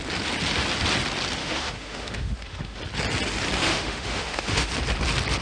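Reflective tarp rustling and crinkling in swells as it is shaken open and lifted by hand.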